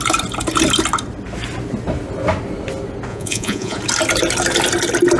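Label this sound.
liquid pouring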